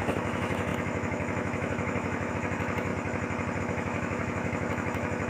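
Steady low mechanical hum with a fast, even pulse, like a small motor or engine running in the background.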